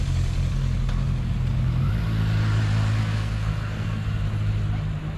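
Motorcycles riding past close by at low speed on cobblestones, engines running with a steady low note that steps higher about two seconds in.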